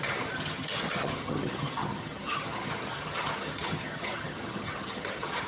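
Room noise with scattered clicks, knocks and rustling; the sharpest, a pair of clicks, comes about half a second in.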